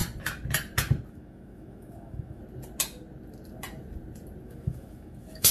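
Spoons and forks clicking against plates and bowls at a meal table: a quick run of about five clicks, then a few scattered taps and one louder knock near the end.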